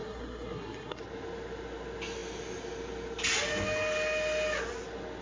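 Stainless steel toilet on a Metro-North M7 railcar flushing: a click about a second in, then a loud spray of rinse water into the bowl with a steady whine for about a second and a half, which cuts off. The railcar's steady hum runs underneath throughout.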